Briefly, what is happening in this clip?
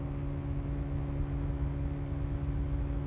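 Car engine running at a steady, unchanging pitch with road and tyre rumble, heard from inside the cabin while driving.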